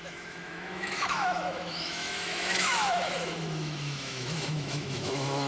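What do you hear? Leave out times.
Ford Focus BTCC touring car's racing engine working through corners.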